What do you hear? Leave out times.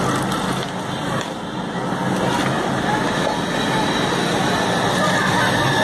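Soaked lentils tipped and scraped by hand from a metal bowl into a pressure cooker, with a couple of light clicks of the bowl or fingers against metal, over a steady background rumble.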